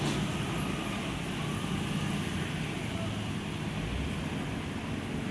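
Steady road traffic: vehicle engines running with a continuous low rumble.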